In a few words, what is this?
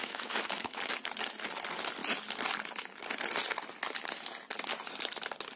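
plastic packet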